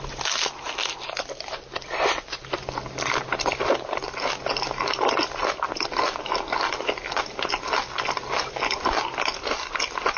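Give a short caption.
Continuous crunching and chewing of a crunchy hard-shell taco, dense with sharp crackles of the shell breaking.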